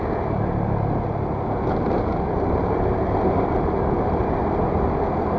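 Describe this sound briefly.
Motor scooter being ridden along a city street.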